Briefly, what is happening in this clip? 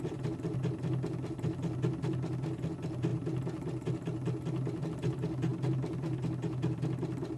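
Elnoss embroidery machine stitching at speed, a steady rapid clatter of the needle bar.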